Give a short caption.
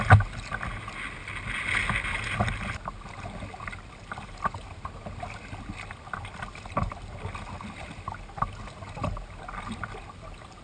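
Kayak paddling: water splashing and sloshing around the boat, with irregular knocks against the hull.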